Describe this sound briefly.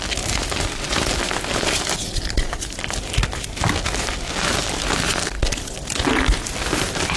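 Hands snapping and crumbling thick blocks of reformed gym chalk: continuous dry crunching and crackling, broken by frequent sharp snaps as pieces break.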